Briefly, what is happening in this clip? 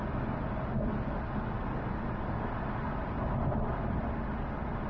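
Car driving at freeway speed.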